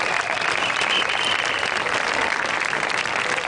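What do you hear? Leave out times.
Large crowd applauding steadily, a thick even patter of many hands clapping.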